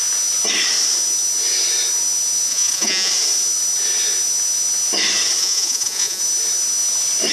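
A man breathing out hard four times, about every two and a quarter seconds, each breath a short sharp burst in time with his swings of a pair of heavy wooden meel clubs.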